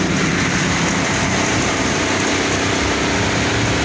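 Steady shopping-mall background noise: an even hiss with a faint low hum, no single event standing out.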